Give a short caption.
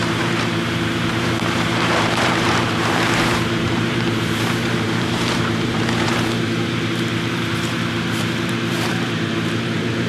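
Hot air balloon inflator fan running steadily during cold inflation, a constant engine hum with several steady tones as it blows air into the envelope.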